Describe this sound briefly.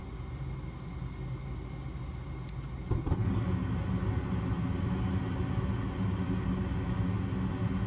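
Goodman gas furnace running in the open cabinet, back in operation after the pressure-switch fault cleared.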